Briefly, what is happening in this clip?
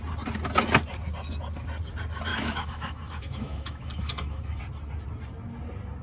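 Scattered metallic clicks and taps from hand-threading brake caliper bolts and handling the caliper and tools, over a steady low hum.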